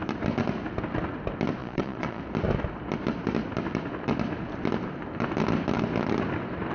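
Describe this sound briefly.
Aerial fireworks shells bursting in rapid succession: dozens of sharp bangs and crackles.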